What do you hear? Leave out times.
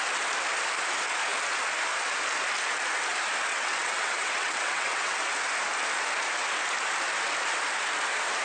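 Congregation applauding: many hands clapping in a long, steady round.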